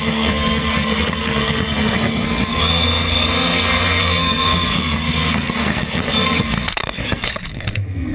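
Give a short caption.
FPV multirotor drone's electric motors and propellers whining steadily in flight, heard from the onboard camera, the pitch wandering as the throttle changes.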